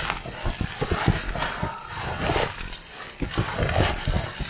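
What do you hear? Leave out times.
Footsteps crunching through fresh snow at a steady walking pace.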